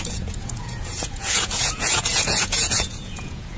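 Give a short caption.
Hands rubbing and scraping raw chicken skin as it is cleaned: clusters of quick, scratchy rasping strokes, with pauses between them.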